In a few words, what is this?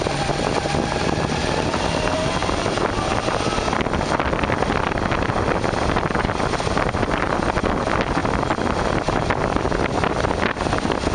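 motorcycle engine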